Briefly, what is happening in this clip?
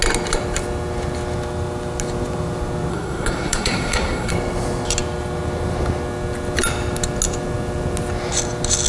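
Light metallic clicks and clinks of a steel open-end wrench on a tubing nut as the stainless tubing is loosened from the regulator's fittings, in scattered single ticks.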